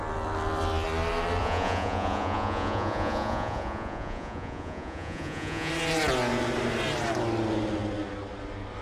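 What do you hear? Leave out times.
MotoGP racing motorcycle engines at high revs, the engine note rising and falling as the bikes accelerate and brake.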